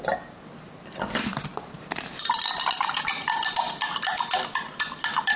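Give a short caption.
A metal straw stirring iced coffee in a glass tumbler.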